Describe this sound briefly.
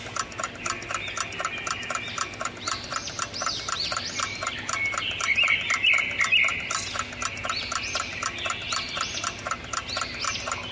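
Clock ticking steadily and evenly as a timer soundtrack.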